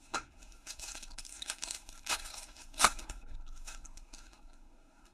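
Foil wrapper of a trading card pack being torn open by hand: crinkling and tearing, with two sharp snaps, the louder one a little over two and a half seconds in.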